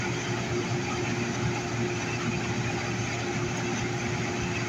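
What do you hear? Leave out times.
Steady running noise heard inside a light rail car as it pulls into a station, with a constant low hum underneath.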